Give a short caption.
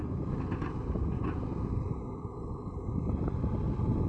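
LiuGong crawler excavator's diesel engine running steadily as the machine works its boom and bucket over a dump truck.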